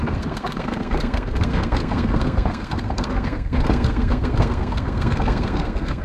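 Electric mountain bike riding over a rocky dirt trail: dense rapid clatter of tyres on rocks and the bike rattling, over a heavy low wind rumble on the action camera's microphone.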